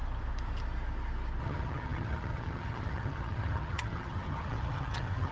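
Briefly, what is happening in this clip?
A vehicle engine idling steadily, with a few light clicks and knocks scattered through.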